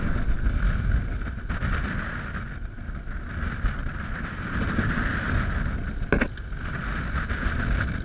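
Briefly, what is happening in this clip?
Sixchuter SR7XL powered parachute descending in flight: wind buffeting the on-board microphone over a steady drone.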